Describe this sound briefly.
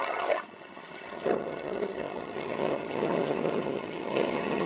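Hometics travel clock's built-in soothing sounds playing loudly through its small speaker.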